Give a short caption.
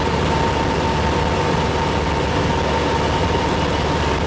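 Steady drone of a propeller aircraft's engine heard from inside its cabin in flight, with wind noise on the microphone.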